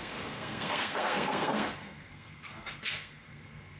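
Rustling and handling noise as packed items are pulled out of packaging, fading after about two seconds, with a single short knock about three seconds in.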